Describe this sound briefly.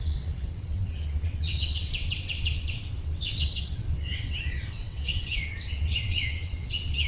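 Several songbirds singing and calling together, a dense chorus of chirps, trills and whistles, over a low steady rumble.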